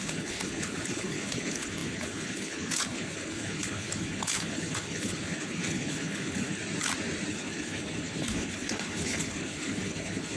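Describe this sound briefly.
Square-1 puzzle being turned by hand.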